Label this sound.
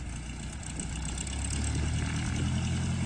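light aircraft engine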